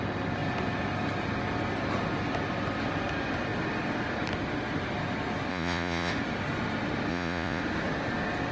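Steady rumbling background noise of a commercial kitchen, with a short clatter of a metal ladle against a steel bain-marie tray right at the start and a single sharp click about four seconds in.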